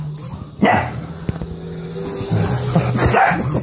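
A dog barking protectively, twice: once about a second in and again near the end, at a person pretending to hurt a baby.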